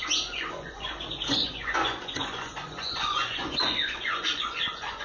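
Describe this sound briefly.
Small caged finches calling in short, repeated chirps.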